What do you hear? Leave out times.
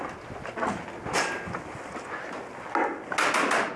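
Footsteps with irregular knocks and scuffs as a person walks from dirt ground into a wooden building.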